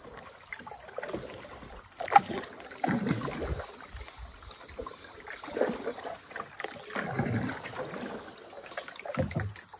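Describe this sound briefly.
Wooden dugout-style canoes being paddled: irregular paddle strokes dipping and splashing in the water.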